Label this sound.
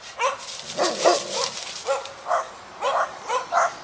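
dog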